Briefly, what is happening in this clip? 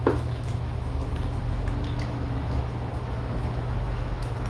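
Eating sounds: chewing grilled skewer meat, with a few short sharp clinks of utensils against dishes, over a steady low hum.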